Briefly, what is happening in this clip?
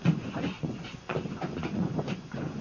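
Irregular knocks and clicks on a small fishing boat drifting at sea.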